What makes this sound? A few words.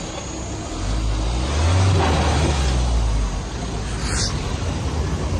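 SUV engine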